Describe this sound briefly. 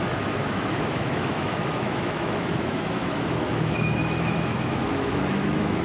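Busy city street traffic: car and scooter engines and tyre noise, with several short horn toots and indistinct voices.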